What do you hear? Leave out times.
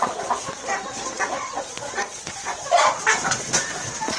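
Chickens clucking on and off.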